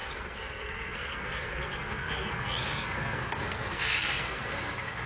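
Semi-truck's diesel engine running with a steady low rumble as the truck pulls in, and a short, loud burst of hiss about four seconds in.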